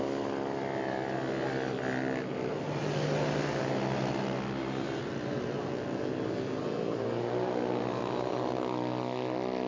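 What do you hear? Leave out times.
Small racing ATV engines revving hard, the pitch climbing under acceleration and falling as the throttle is eased, over and over as the quads race through the corners.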